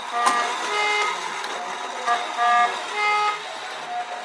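Black Forest trumpeter clock sounding its trumpet call: reed horns blown by bellows play a tune of short held notes at changing pitches. There is a sharp click about half a second in.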